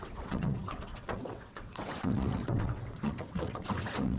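Paddling a small rowboat: irregular knocks and thumps of the paddles against the hull.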